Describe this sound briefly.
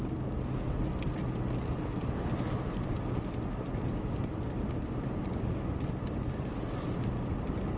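Steady drone of a car being driven, heard from inside the cabin: engine hum and tyre noise on the road.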